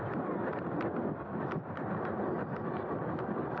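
Fat tyres of a Super73 S2 e-bike rolling through soft beach sand, a steady rushing noise mixed with wind on the microphone.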